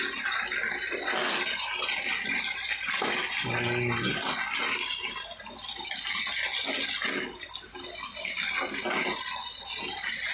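Vegetables being stirred and tossed in a stainless steel wok with a metal spatula: uneven scraping and clinking of the spatula against the pan over a watery hiss of the cooking vegetables.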